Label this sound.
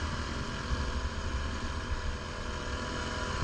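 lawn mower engine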